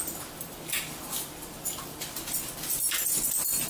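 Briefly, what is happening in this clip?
Forks clicking and scraping on dinner plates, mixed with chewing and mouth sounds of people eating.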